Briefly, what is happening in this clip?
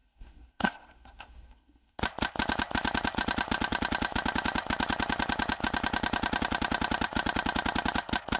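Smart Parts Vibe paintball marker, fitted with a CP one-piece barrel and a Shocktech bolt and running on CO2, firing.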